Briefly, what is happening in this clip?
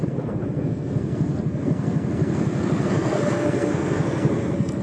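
Suzuki Intruder Volusia VL800's V-twin engine running at highway speed, with wind noise on the microphone.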